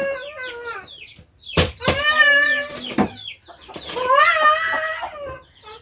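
A young child crying in several drawn-out wails, with a couple of sharp knocks about one and a half and two and a half seconds in.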